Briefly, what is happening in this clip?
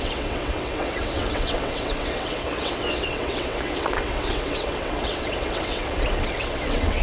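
Outdoor ambience of many small birds chirping and calling, scattered short calls all through, over an uneven, gusting low rumble.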